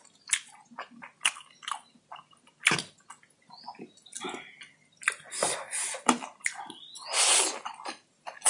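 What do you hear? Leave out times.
Wet slurping and chewing of oily chilli oil noodles.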